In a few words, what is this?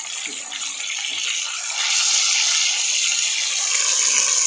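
frying oil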